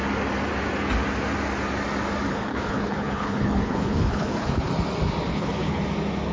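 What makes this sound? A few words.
diesel engine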